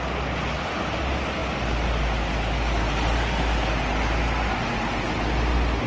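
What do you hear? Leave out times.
Muddy floodwater rushing across a road: a steady, even rushing noise with a deep rumble underneath.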